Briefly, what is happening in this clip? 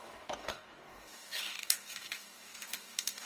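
Irregular metallic clicks and clinks as the Diablo blade is taken off a Triton sliding compound mitre saw, hands working the arbor hardware and blade guard; a few clinks ring briefly.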